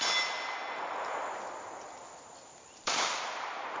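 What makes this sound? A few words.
pistol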